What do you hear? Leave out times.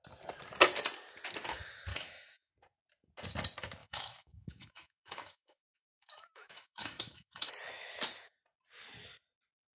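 Plastic clicks and rattles of a toy Nerf revolver blaster being handled and its rotating cylinder loaded, with rustling between the clicks.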